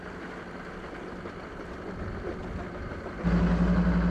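A vehicle engine idling steadily. It is faint at first, then becomes much louder about three and a half seconds in, with a steady low hum.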